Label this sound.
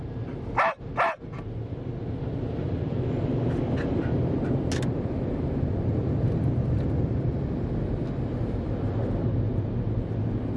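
dog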